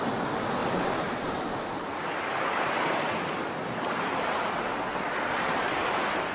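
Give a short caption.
Gentle ocean surf washing onto a sandy beach, the rush of water swelling and easing in slow, irregular waves.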